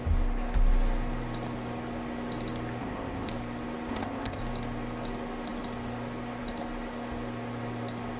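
A run of quick, light clicks from a computer's input as numbers are entered into an on-screen calculator, some clicks coming in fast clusters. Two low thumps come near the start, over a steady low hum.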